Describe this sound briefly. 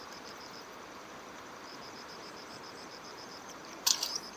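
Insects chirring steadily in a high, pulsing drone.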